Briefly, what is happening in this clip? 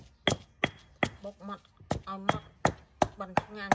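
Stone pestle pounding a green herb paste in a heavy stone mortar.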